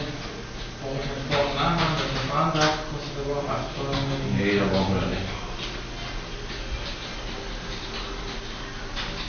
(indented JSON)
{
  "title": "cologne, deutz, bruegelmannstr, autovermietung",
  "date": "2008-12-30 14:18:00",
  "description": "im büro einer autovermietung, morgens\nsoundmap nrw: social ambiences/ listen to the people - in & outdoor nearfield recordings",
  "latitude": "50.94",
  "longitude": "6.99",
  "altitude": "48",
  "timezone": "Europe/Berlin"
}